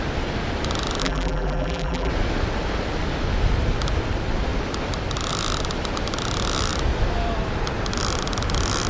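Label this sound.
fishing reel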